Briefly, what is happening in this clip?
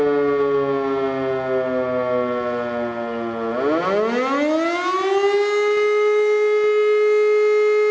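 E57 electromechanical siren sounding the German fire-alarm signal, a tone broken by pauses.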